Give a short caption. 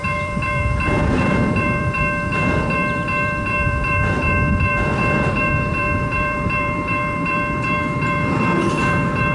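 Union Pacific freight train running by: a low, uneven rumble that swells and fades, with a steady high-pitched ringing whine over it.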